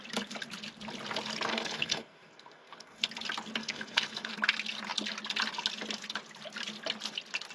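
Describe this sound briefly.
Water running from the spigot of a portable plastic water jug over potatoes and a tomato being rubbed clean by hand, splashing into a bucket below. A few knocks and clatters come first.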